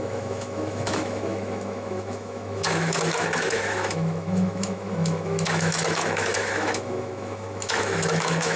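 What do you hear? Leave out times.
Braun Novamat 515 AF-1 slide projector running with a steady hum.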